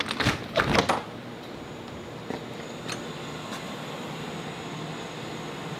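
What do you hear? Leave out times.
A few footsteps and knocks as a door is opened.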